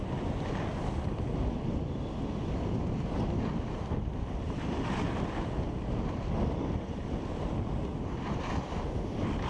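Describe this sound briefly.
Wind buffeting the microphone during a fast downhill ski run, a steady loud rumble and flutter, with the skis hissing and scraping over hard-packed snow.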